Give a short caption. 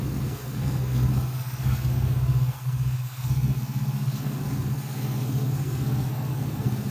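Steady low hum of a moving express train hauled by a WDP4D diesel locomotive.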